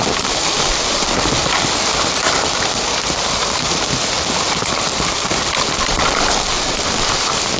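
Precipitation pattering on a surface: a steady hiss with irregular sharp ticks of drops or ice grains striking, a few of them louder.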